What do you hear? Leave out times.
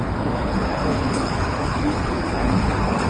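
Steady hum and rumble of a streetcar standing at a stop with its door open, with faint voices of passengers boarding.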